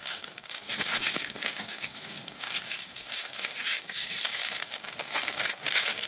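Wrapper of a 2013 Bowman Baseball jumbo card pack being torn open and crinkled in the hands: an irregular crackling with several louder bursts.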